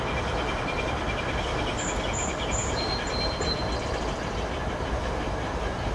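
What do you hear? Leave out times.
Freight train approaching from a distance: a steady rumble of diesel locomotives and rolling rail cars.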